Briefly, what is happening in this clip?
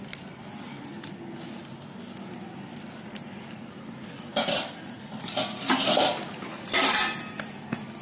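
A hand mixing thick wheat-flour paniyaram batter in a stainless steel bowl: soft stirring and scraping against the steel.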